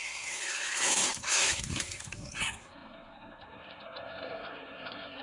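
Electric motor of a radio-controlled formula offroad truck whining, its pitch rising and falling with the throttle, with two loud rushes of noise between one and two seconds in. The sound turns duller about three seconds in, and the whine wavers and climbs near the end.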